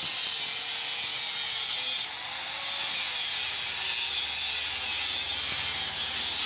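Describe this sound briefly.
Electric angle grinder with a cutting disc cutting into steel. The motor's whine wavers up and down as the disc is pressed into the work.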